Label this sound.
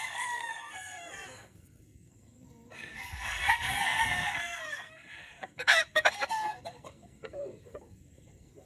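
rooster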